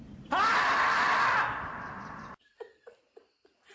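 The screaming-marmot meme sound: one long, loud 'aaah' scream that begins suddenly about half a second in, sweeping up in pitch at the start, holds for about a second, then fades and cuts off abruptly.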